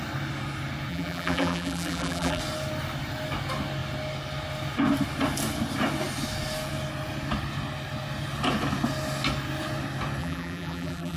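Kobelco crawler excavator's diesel engine running steadily under load while it digs into the hillside, with scattered sharp clanks and knocks from the bucket and tracks. The loudest knock comes about five seconds in.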